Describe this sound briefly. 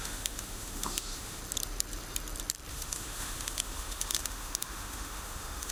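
Fresh wet snow crunching and crackling in many small clicks as a Pomeranian on a leash noses into it and bites at it, over a steady low rumble.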